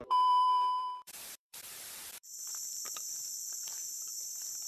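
TV test-pattern transition effect: a loud steady beep for about a second, then two short bursts of static hiss. About two and a half seconds in, forest ambience takes over, with insects buzzing steadily at a high pitch and light crackles of footsteps on leaf litter.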